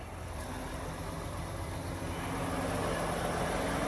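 A heavy goods lorry's diesel engine running as the lorry is reversed slowly into a parking space. Its drone grows steadily louder and rises slightly in pitch partway through.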